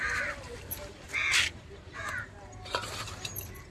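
A bird calling three times, each call short and about a second apart, with a single light click near the three-second mark.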